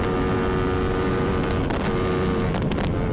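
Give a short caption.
Yamaha MX King single-cylinder four-stroke engine, bored up to about 170 cc, at full throttle on a top-speed run.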